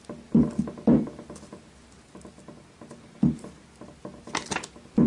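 Pritt Stick glue stick being pressed and rubbed over the back of a paper sticker on a cutting mat: irregular knocks and scuffs, about seven, with a quick cluster near the end.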